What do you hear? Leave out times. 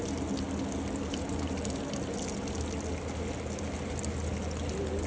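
Shallow water trickling steadily, under a faint low hum.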